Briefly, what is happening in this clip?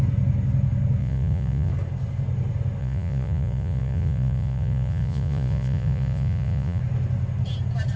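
Truck's diesel engine running at road speed, heard from inside the cab.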